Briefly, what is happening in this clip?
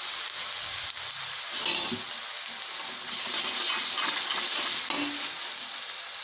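Grated potato shreds sizzling as they deep-fry in hot oil in a steel kadhai; the sizzle starts the instant they go in. A ladle stirs them, with a few light knocks against the pan.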